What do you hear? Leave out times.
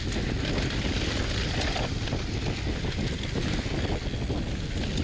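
Wind rushing over the microphone and mountain bike tyres rolling over loose, dusty dirt singletrack at speed, with a few light clicks and rattles from the bike.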